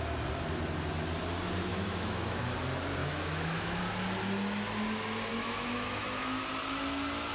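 Volvo S60 R's turbocharged five-cylinder engine on a chassis dyno during a full-throttle pull, its pitch climbing steadily as the revs rise under load, with a faint high whine rising alongside.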